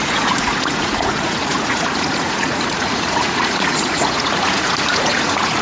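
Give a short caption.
Shallow, muddy creek water trickling and running over mud and debris, a steady rushing with small scattered clicks and splashes throughout.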